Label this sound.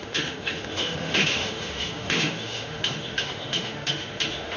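wok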